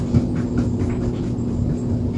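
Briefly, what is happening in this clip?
A wide paintbrush brushing paint onto a wooden tabletop.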